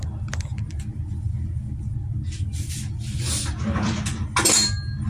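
Kitchenware being handled on a counter: scattered knocks and clatter, then a sharp clink of ceramic about three-quarters of the way through that rings briefly. A steady low hum runs underneath.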